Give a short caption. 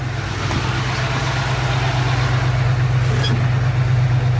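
Roll-off truck's Duramax diesel engine running steadily at a raised idle while the hoist sets the can down.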